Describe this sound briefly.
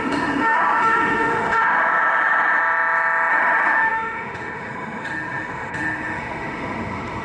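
Sound-equipped HO scale model diesel switcher locomotive sounding its horn.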